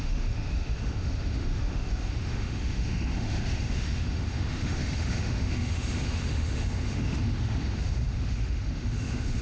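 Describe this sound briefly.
Intermodal freight train of stacked containers and trailers rolling past: a steady loud rumble of wheels on rail, with a few brief faint wheel squeals.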